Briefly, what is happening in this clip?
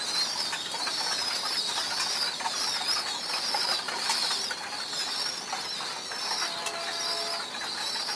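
Caged pigeons and their squabs: a dense, high-pitched chirping that goes on without a break, with wing flaps, rustling and small clicks mixed in.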